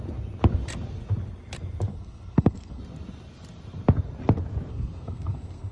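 Distant aerial firework shells bursting: several sharp bangs at irregular intervals, the loudest just after the start, over a low rumble.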